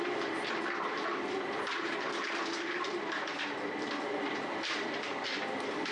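Busy bakery working noise: a steady bustle with frequent short knocks and clicks of clattering trays and tools.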